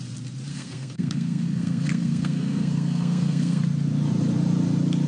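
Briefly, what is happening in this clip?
Wood fire crackling under a wok.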